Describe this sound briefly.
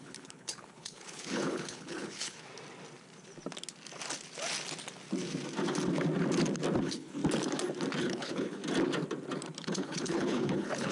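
Leaves and twigs brushing and crackling against a helmet-mounted camera as a climber moves down through a tree, with scattered clicks from climbing gear.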